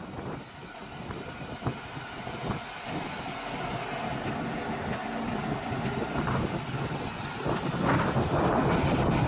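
Towed row-crop planter rattling and clanking as it is pulled across a field, with the tractor's engine running ahead; the clatter grows louder near the end.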